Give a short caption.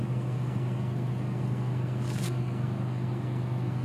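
Steady low machine hum holding one pitch with a few overtones.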